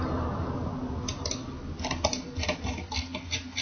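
Light, evenly spaced clicks from a computer, about four or five a second, starting about a second in, over a low hum that fades away.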